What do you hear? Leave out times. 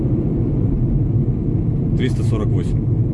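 Steady low rumble of a car's engine and tyres heard inside the cabin while driving.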